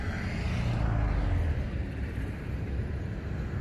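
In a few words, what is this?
road traffic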